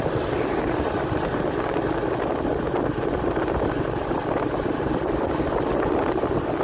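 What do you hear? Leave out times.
Steady road and wind noise of travelling along a highway.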